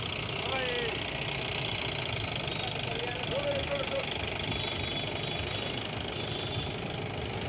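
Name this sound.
broom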